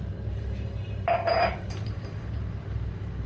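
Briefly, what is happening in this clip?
Kitchen clatter while tea is being made: steel pans, a mug and spoons clinking and knocking on the counter and stove at irregular moments, with a few short scrapes, over a steady low hum.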